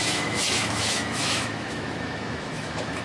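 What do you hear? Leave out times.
A four-inch paintbrush scrubbing stabilising solution onto rough, absorbent render.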